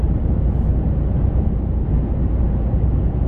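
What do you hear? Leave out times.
Truck cab interior on the move.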